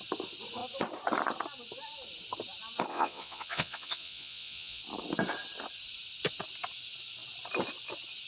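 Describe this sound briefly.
Hard stone slabs knocking and clinking against each other as they are pried apart and shifted by hand, about a dozen sharp knocks spread irregularly over a steady high hiss.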